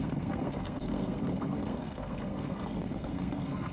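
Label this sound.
water tap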